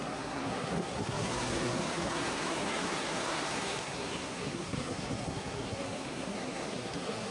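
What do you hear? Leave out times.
Ocean surf breaking and washing up the sand in a steady loud rush, with wind on the microphone.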